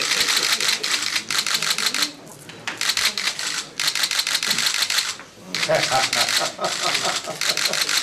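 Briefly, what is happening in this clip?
Many camera shutters firing in rapid, overlapping bursts, broken by a few short pauses, with low voices underneath.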